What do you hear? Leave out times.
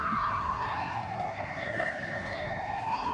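Emergency vehicle siren in a slow wail.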